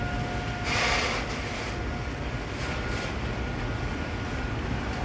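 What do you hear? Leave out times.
Autorack freight cars rolling past: a steady low rumble of wheels on rail.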